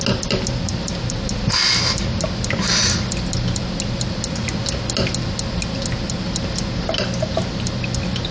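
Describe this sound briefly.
Metal feeding tongs clicking and tapping at irregular moments while a water dragon is hand-fed, over a faint, fast, even ticking.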